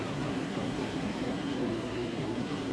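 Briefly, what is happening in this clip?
Steady hum of a KAI Commuter electric train standing at the platform with its doors open, its onboard equipment running.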